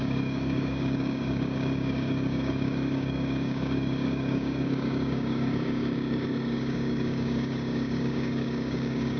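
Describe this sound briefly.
Small boat's engine running steadily at an even speed.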